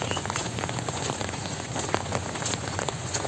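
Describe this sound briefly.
Steady light rain, with many small raindrop ticks over a soft even hiss.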